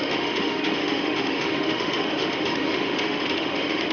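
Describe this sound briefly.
Cotton candy machine running, its spinner head whirring steadily as it spins pink sugar floss.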